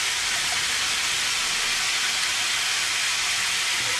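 Minced meat and onions frying in oil in a pan: a steady sizzle.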